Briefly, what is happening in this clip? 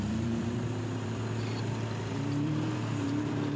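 Off-road 4x4 engine revving as it drives through soft sand.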